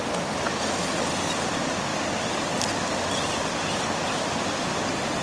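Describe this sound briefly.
River shoals rushing over rocks: a steady, even roar of white water, with a few faint short high sounds now and then.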